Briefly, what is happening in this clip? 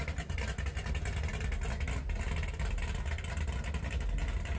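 Custom classic cars on big wheels rolling slowly by with their engines running, under a heavy low rumble and indistinct voices.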